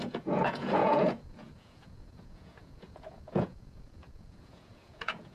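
Hand tools and metal parts of a portable generator's alternator end being worked during a teardown. A sharp knock and about a second of scraping and rubbing come near the start, then two more single knocks follow about two seconds apart.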